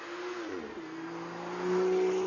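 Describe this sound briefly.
Sports car accelerating hard past, engine pitch climbing.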